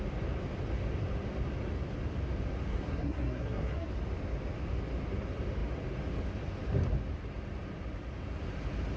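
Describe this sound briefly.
Steady road noise inside a car's cabin while driving on a highway: tyres on asphalt and the engine running.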